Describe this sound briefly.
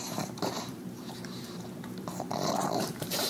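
A pug licking and snuffling at the opening of a KONG toy, a run of quick licking clicks over snorting breaths.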